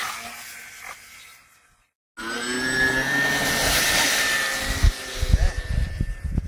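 Radio-controlled model airplane motors in two short clips cut together: a faint hum, then a louder steady whine as a high-wing model takes off and climbs away. Low thumps of wind on the microphone come in the last two seconds.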